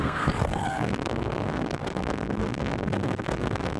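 A car driving at highway speed: steady road and wind noise, with wind rushing over the microphone.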